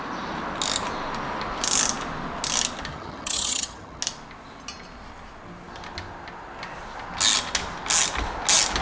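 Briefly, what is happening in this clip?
Sharp clicks of a ratcheting hex tool tightening the crank arm bolt on a carbon bicycle crankset. A few scattered clicks come first.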